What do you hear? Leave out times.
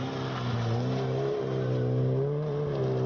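Rally car engines revving hard under full acceleration, the pitch climbing through each gear and dropping back at every shift.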